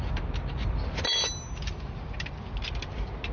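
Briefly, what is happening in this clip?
Scissor jack being cranked up with a hooked steel crank rod: a long run of metallic clicks and clanks as the rod turns in the jack's screw eye.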